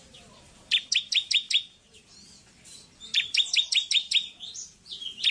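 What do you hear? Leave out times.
Bar-winged prinia (ciblek) singing.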